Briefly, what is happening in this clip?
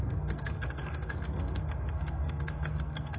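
Pet hedgehog drinking from a hanging water bottle's metal ball-tip spout: an even, rapid run of clicks as its tongue laps at the nozzle.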